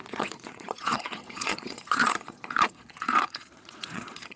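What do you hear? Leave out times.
Close-miked biting and chewing of sauced fried chicken: crisp crunches of the fried coating and wet chewing, continuing throughout.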